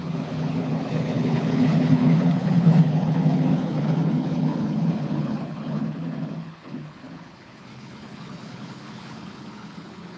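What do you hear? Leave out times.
Snowplow dump truck with a front plow blade driving past.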